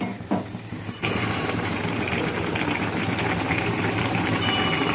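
A spatula clinks against a metal pan of vegetables. About a second in, a steady sizzling hiss starts as the milk-and-water cooking liquid bubbles around the vegetables.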